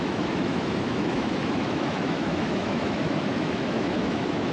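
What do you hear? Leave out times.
Fast mountain river rushing over boulders and rapids: a steady, unbroken rush of water.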